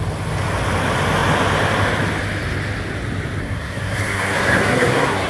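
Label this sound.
waves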